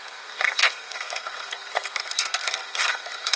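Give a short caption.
Scattered small clicks, knocks and scrapes as hands work inside the open metal chassis of a Technics SU-V50 amplifier, pulling at its wiring connectors during disassembly.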